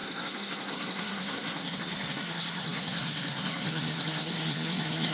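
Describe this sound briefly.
Microlight helicopter's engine and contra-rotating rotors running steadily, with a fast, even beat.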